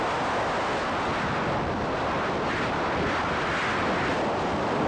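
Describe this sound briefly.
Freefall wind rushing over a tandem skydiving instructor's handheld camera microphone: a loud, steady rush of wind noise that swells and eases slightly.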